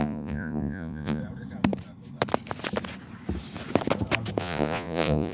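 Irregular sharp metallic clicks and knocks, coming thicker and faster in the second half, from hands and tools working among the parts in a car's engine bay.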